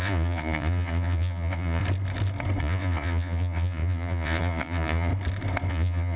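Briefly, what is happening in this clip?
Loud, steady low rumble of a bicycle rolling along an asphalt path, picked up as vibration through a seat-post-mounted GoPro Hero 2 camera.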